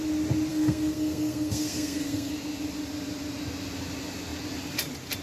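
Level-crossing barrier mechanism humming steadily as the barrier arms rise, with a few low knocks from the departing train about a second in. Three sharp clicks near the end as the barriers come up.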